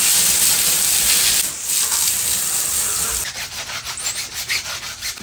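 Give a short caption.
Jet of water spraying hard onto a dirty tyre and aluminium wheel, a steady hiss.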